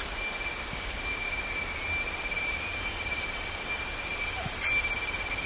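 Tropical rainforest insect chorus: a steady, shrill high-pitched drone with a fast pulsing texture, joined by a second, lower steady whine that grows stronger about five seconds in, over a faint low rumble.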